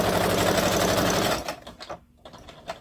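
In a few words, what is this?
sewing machine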